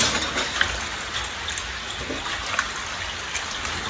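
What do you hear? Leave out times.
Hands washing cut fruit chunks in water in a plastic basin in a metal sink: water sloshing and splashing.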